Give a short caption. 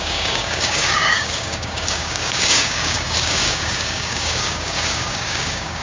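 Leafy sweet potato vines rustling and crackling irregularly as they are pulled and pushed aside by hand, with a steady low hum underneath.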